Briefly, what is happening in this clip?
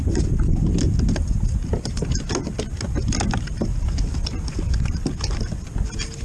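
Wind buffeting the microphone in a steady low rumble, with scattered small clicks and rattles of fishing gear on the kayak.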